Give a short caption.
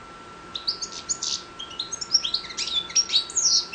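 Six-month-old European goldfinch singing in a cage: rapid, jumbled twittering phrases of high chirps and trills, four or five bursts with short pauses between them.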